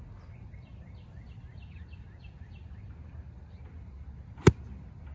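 A golf iron striking the ball off a turf hitting mat: one sharp crack nearly four and a half seconds in, by far the loudest sound. Birds chirp in many short repeated notes throughout.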